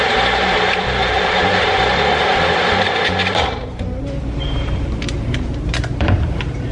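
Magic Bullet personal blender motor running steadily while blending a smoothie, cutting off abruptly with a click about three and a half seconds in as the cup is released. Then a few light clicks and a sharp knock near the end as the blender cup is handled and lifted off the base.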